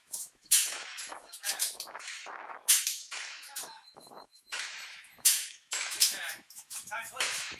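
.22 LR rimfire rifle firing, several sharp cracks a second or two apart, with the ring of bullets striking a steel target. Gusty wind noise on the microphone, partly filtered out, runs underneath.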